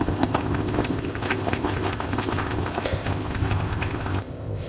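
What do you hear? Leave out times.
A pot of water boiling hard on the stove, bubbling and crackling steadily.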